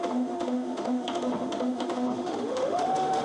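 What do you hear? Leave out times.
Brother Innov-is VQ4 computerized sewing machine stitching fabric under the foot pedal: a steady motor hum with a fast, even ticking of needle strokes.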